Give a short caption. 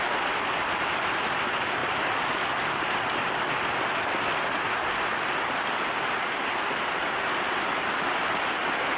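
Large audience applauding, a dense, steady clapping that holds at one level throughout.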